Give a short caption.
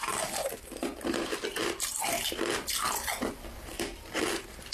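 Crushed hard ice being bitten and chewed: a dense, irregular run of sharp crunching cracks.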